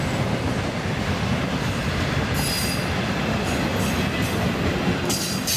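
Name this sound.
steam locomotive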